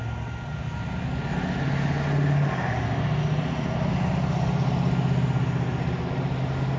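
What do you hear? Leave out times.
Railroad grade-crossing warning bell ringing steadily over the rumble of an approaching diesel freight locomotive.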